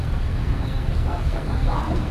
Walking in the park, Many old people, Use a variety of different languages in conversation
Hsinchu County, Taiwan, 17 January 2017, ~11:00